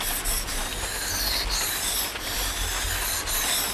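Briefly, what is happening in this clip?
Steel knife blade scraped back and forth on a wet sharpening stone.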